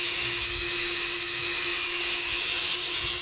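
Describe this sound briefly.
Dremel rotary tool running at high speed with a cutting disc, grinding the resin pour stub off a model ejection seat.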